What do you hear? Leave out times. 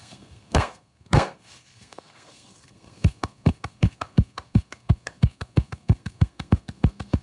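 Sharp pats and cracks from a barber's hands on a man's head and hair during a head massage. Two single strikes come first.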